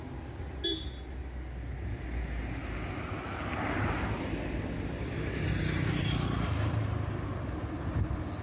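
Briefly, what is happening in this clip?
Road traffic passing close by: lorries, cars and a bus, their engines swelling and fading as each goes past, with a vehicle horn honking among them.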